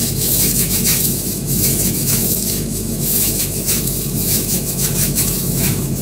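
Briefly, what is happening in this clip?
Soft rustling and crackling of plastic disposable gloves as hands squeeze and shape mashed potato and roll it in breadcrumbs.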